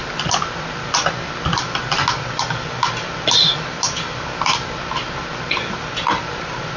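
Irregular sharp clicks of a computer keyboard and mouse, about fifteen in all, the loudest a little past halfway and near the end.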